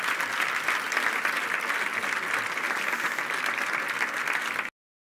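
Audience applauding, a steady dense clapping that cuts off abruptly about four and a half seconds in.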